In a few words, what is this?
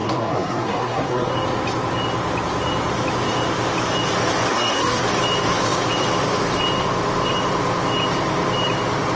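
reversing alarm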